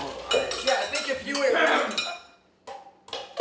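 Stainless steel cooking pot and its lid clattering: a quick run of metal clanks with a bright ring, then a short pause and a few lighter knocks near the end.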